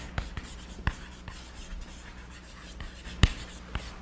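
Chalk writing on a blackboard: scratchy strokes broken by a few sharp taps of the chalk on the board, the loudest about three and a half seconds in.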